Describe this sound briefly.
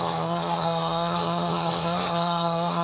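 Gasoline two-stroke chainsaw running at full throttle while cutting through a thick log, sawdust flying.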